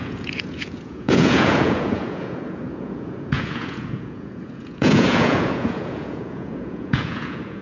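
Aerial firework shells bursting: four booms about two seconds apart, the first and third the loudest, each followed by a long rolling echo. A few faint crackles come in the first second.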